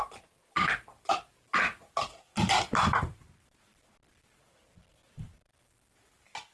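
Plastic sport-stacking cups clacking against each other and the table as they are stacked and unstacked at speed: a quick run of sharp clacks over the first three seconds or so, then a pause with two soft knocks.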